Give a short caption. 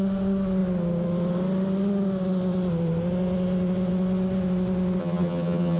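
FPV racing quadcopter's motors and propellers, heard from its onboard camera.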